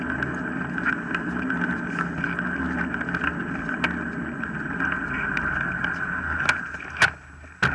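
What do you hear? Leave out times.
Wheels of a dog-pulled mushing rig rolling over a tarmac path: a steady rumbling hiss with scattered knocks from bumps.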